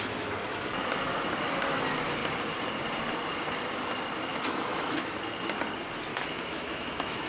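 Wooden rolling pins knocking and rolling on a stainless steel worktable as thin dough wrappers are rolled out, with a few sharp knocks over a steady background noise.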